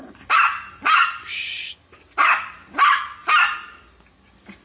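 Shih Tzu puppy barking: five short barks in two bursts, two and then three, with a brief higher-pitched cry between them.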